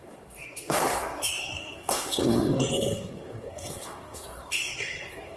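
Badminton rackets striking a shuttlecock in a rally, several sharp hits echoing in a large hall. The loudest hit comes about half a second in, and further hits and shorter ticks follow.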